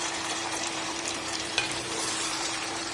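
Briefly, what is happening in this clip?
Lamb and potatoes sizzling faintly in a deep frying pan while a wooden spatula stirs them.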